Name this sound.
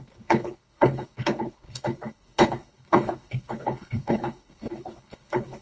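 screwdriver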